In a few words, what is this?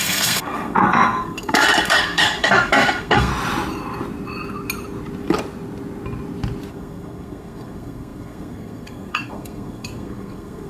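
kitchen tap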